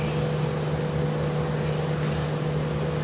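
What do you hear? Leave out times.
Steady mechanical hum of a small motor running, with a constant low drone and no change in pitch.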